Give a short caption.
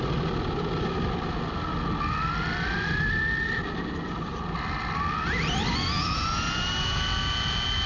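Traxxas Slash Ultimate RC truck at full-throttle speed-run pace on a 2-cell battery, heard from a camera riding on board: a constant rush of tyres and wind under a high electric motor whine.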